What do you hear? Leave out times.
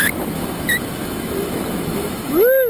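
Wind rushing over the camera microphone during a parachute descent under an open canopy, a steady rough noise.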